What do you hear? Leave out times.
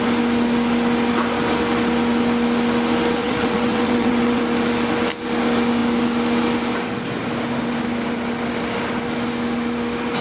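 Steady shipyard machinery hum, one even low drone with a higher overtone, over a constant hiss from hull cutting and grinding work.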